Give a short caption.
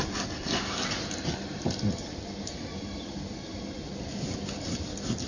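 Knife slicing through a boneless catfish fillet: faint scraping with a few light taps scattered through.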